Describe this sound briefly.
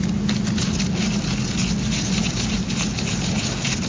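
Hands pinching, folding and rolling soft bread dough into balls: faint soft squishing and sticky tearing of the dough.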